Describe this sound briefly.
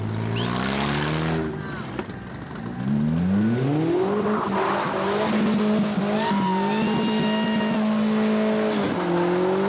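Loud hot-rod and truck engines in a string of short cuts: a supercharged V8 rumbling as it pulls away, vehicles driving past with a falling pitch, and an engine revving up in pitch later on.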